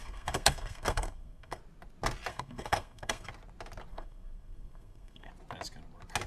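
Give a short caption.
A string of quick clicks and taps from hands working a log of soft sprue wax and handling a metal wax extruder tube on a stainless-steel workbench.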